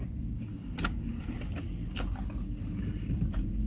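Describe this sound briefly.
A person chewing a mouthful of chicken wing, faint, with a few sharp mouth clicks.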